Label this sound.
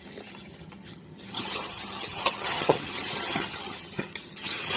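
bubble wrap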